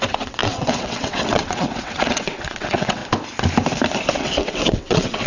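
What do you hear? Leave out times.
Cardboard packaging being handled: a string of light knocks, taps and rustles as a cardboard phone box.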